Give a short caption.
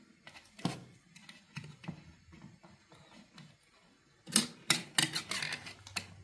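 Close-up handling noises of fingers working a string through a large raw fish's tail on a metal tray: scattered soft ticks and scratches.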